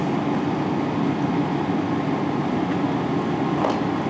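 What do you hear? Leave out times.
Fire engine's diesel engine running steadily, a loud drone with a low hum.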